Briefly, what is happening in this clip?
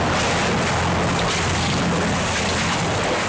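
Steady rushing wind noise on the microphone.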